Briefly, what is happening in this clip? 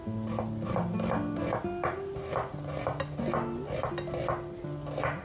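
Kitchen knife slicing red onion on a bamboo cutting board.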